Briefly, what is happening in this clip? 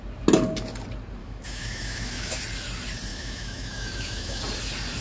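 Coil cleaner spraying from a sprayer wand onto a window air conditioner's condenser coil.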